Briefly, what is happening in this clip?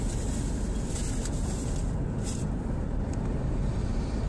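Steady road and engine noise of a car driving at low speed, heard from inside the cabin.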